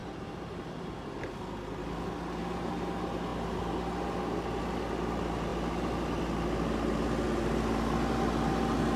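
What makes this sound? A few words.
backhoe loader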